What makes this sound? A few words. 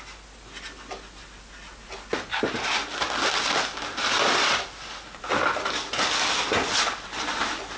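hand rubbing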